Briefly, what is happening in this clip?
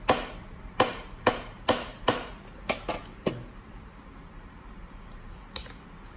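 The corner of a box striking a tempered-glass screen protector lying on a hard floor, hard and repeatedly.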